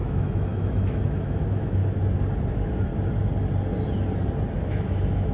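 Steady low rumble and hum of outdoor background noise, with a faint high chirp or two in the middle and a couple of soft clicks.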